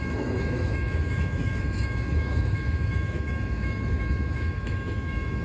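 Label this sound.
freight train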